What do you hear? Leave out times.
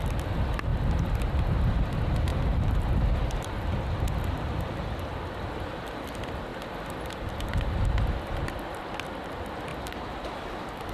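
Split log burning under a cast iron Dutch oven, crackling and popping.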